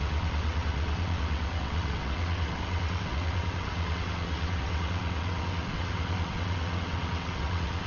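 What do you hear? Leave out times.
Continental flathead four-cylinder engine of a vintage Clark forklift running steadily.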